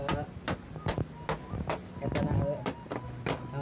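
Rhythmic chopping blows of a hatchet on a flattened split-bamboo slab, about two or three sharp strikes a second, as the inner nodes are cut out to make talupuh.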